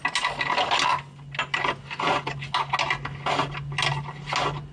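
Hand wrench clinking and ticking against a nut and bolt as the nut is run on and snugged: a string of short, irregular metallic clicks over a steady low hum.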